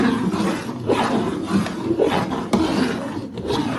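A metal spoon stirring thick carrot-and-rice kheer in a metal pot, scraping through the pudding and against the pot in uneven strokes as cream is mixed in.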